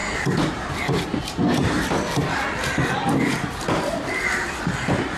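Heavy knife chopping through a seer fish onto a wooden chopping block as it is cut into steaks: a string of sharp, irregular knocks, roughly two a second.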